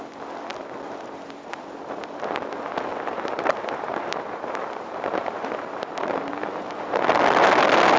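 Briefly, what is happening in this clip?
Dirt bike riding on a wet dirt road, heard from an onboard camera: wind buffeting the microphone over the engine, with scattered ticks and knocks.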